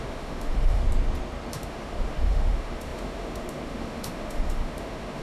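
Scattered sharp clicks of a computer mouse and keyboard as the user works, with a few dull low thumps against the desk or microphone about a half, two and four seconds in.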